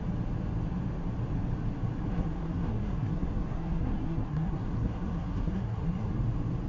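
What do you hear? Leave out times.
Steady engine and tyre noise of a car driving along at road speed, heard inside the cabin, with a low hum.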